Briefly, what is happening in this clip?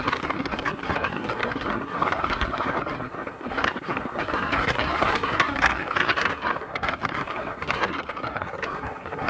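Wind rushing over the microphone of a rider on an electric scooter moving at road speed.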